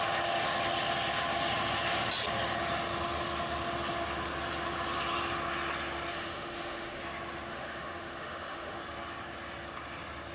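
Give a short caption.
Amtrak double-deck passenger train pulling away, its diesel locomotive at the far end running under power, with thick exhaust and a steady engine tone over wheel and rail noise. The sound fades steadily as the train recedes.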